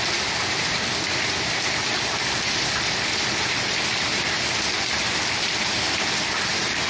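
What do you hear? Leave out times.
Heavy rain falling steadily, a dense, even hiss of drops.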